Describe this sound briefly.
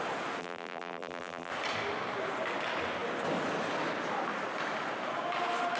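Ice-hockey arena ambience: indistinct chatter from players, benches and spectators, with scattered knocks of sticks and pucks.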